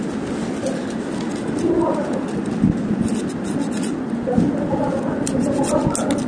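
Wooden craft sticks being handled on a hard table: light scraping, then a few sharp clicks, the loudest near the end.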